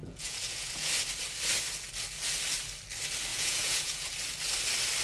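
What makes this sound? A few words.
plastic bag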